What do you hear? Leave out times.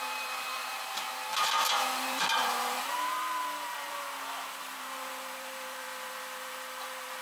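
Idling engine of a rollback tow truck, a steady low hum.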